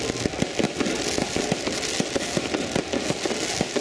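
Fireworks going off: a dense, fast run of sharp pops and bangs with crackling in between.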